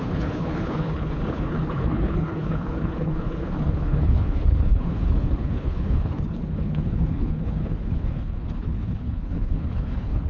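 Outboard boat motors running steadily at low speed, with wind buffeting the microphone, strongest about halfway through.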